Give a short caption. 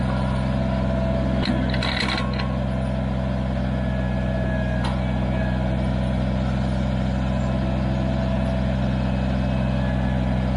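Kubota BX23S compact tractor's three-cylinder diesel engine running steadily while it powers the backhoe digging with a trenching bucket.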